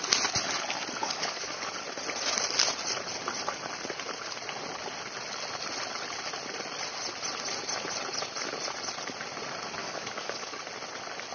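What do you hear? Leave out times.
Forest ambience of a steady, high-pitched insect chorus with fine rapid pulsing, over a small wood fire crackling.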